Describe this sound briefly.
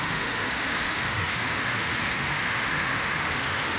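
Street traffic noise.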